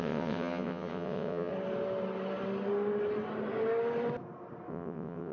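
Super Formula cars' 2.0-litre turbocharged four-cylinder engines running on track, one pitch falling and another rising as a car accelerates. The sound drops suddenly about four seconds in.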